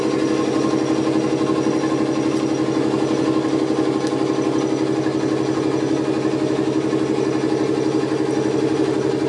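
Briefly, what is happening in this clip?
Auxiliary machinery of a Czech class 451 electric multiple unit running steadily, heard in the driver's cab during start-up of the unit: a loud, even mechanical hum with a fast regular pulse.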